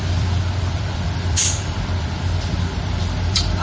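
Steady low hum with a noisy rush, like a kitchen range-hood exhaust fan running, with a short sharp sound about one and a half seconds in.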